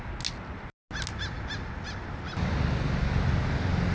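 A sharp click, then a quick run of about four short, falling bird calls a little over a second in, over outdoor ambience that turns into a louder steady low rumble in the second half.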